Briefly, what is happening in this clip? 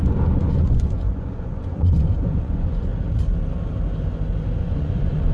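Steady low rumble of a car driving at highway speed, heard from inside the cabin.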